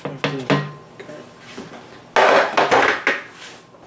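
A metal baking sheet knocked several times against the rim of a glass mixing bowl to shake toasted flour off it, each knock ringing briefly. A louder rattling clatter of the sheet comes about two and a half seconds in.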